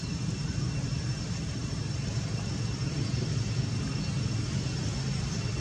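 Steady low rumble with a faint, steady high-pitched tone above it.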